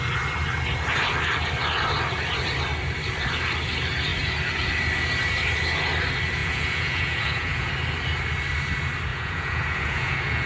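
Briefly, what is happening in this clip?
Airbus A320-232's IAE V2500 turbofan engines whining at taxi power.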